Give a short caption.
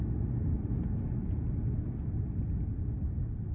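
Cabin noise of an Airbus A330-200 on its landing rollout: a loud, steady rumble of engines and wheels on the runway that gradually fades as the airliner slows.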